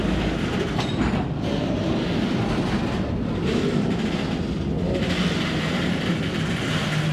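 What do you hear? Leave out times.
Freight train of loaded container flatcars rolling past close by: a steady rumble of steel wheels on the rails with a clickety-clack.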